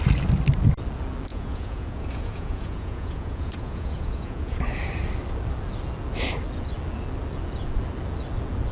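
Wind rumbling on the microphone, with a few sharp clicks and brief hisses from a spinning rod and reel being handled and cast.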